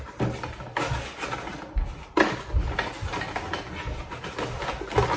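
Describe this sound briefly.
Cardboard box of a toilet-wand kit being torn open and handled: scattered rustles and scrapes of paperboard at irregular moments.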